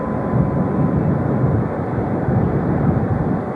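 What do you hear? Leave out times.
Jet engines of a twin-engine widebody airliner taxiing past, heard as a steady rushing drone that swells slightly now and then.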